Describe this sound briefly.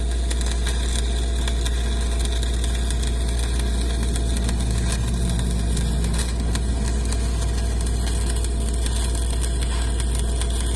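Stick-welding arc crackling steadily as a 3/32-inch 7018 rod burns on a pipe flange, over a steady low engine drone.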